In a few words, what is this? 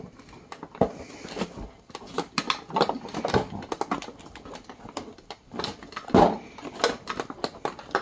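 cardboard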